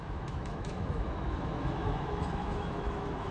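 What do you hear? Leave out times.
Croydon Tramlink tram running past on street track: a steady rumble with a faint whining tone, over general street noise.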